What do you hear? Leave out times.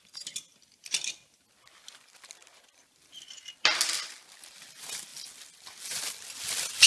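Pieces of a broken white ceramic plate clinking and clattering against each other as they are handled, with a thin plastic carrier bag crinkling. The sounds come in short scattered bursts.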